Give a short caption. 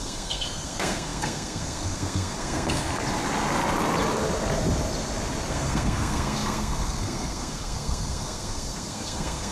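Outdoor ambience heard while walking.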